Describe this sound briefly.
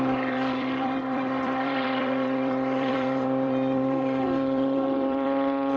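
Aerobatic plane's piston engine and propeller running at high power, a steady droning hum, as it climbs vertically and tumbles.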